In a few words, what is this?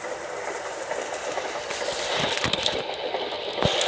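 model train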